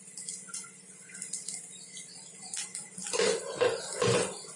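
Mostly quiet with faint clinks, then near the end a metal spoon knocks three times in quick succession against the side of a metal kadai of rice.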